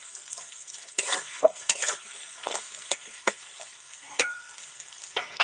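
Sliced onions sizzling in hot oil in a metal kadai while a spatula stirs them, scraping and knocking against the pan at irregular moments.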